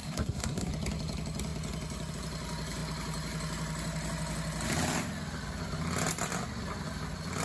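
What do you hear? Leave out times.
1955 Harley-Davidson Panhead V-twin, with ported heads and an Andrews cam, running on its first heat cycle after a full rebuild. It idles steadily.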